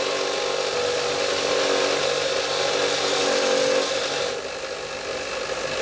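Bench grinder running with a wire wheel, scrubbing rust off the steel socket of an M1891 Mosin-Nagant bayonet: a steady motor hum under a harsh hiss that builds to its loudest with a short high whistle. The hiss drops away about four seconds in, leaving the grinder spinning.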